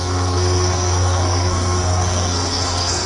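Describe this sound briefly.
Woodland birdsong: several birds singing short phrases now and then.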